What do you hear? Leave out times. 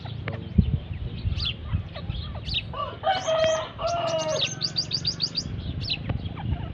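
Gray francolins calling.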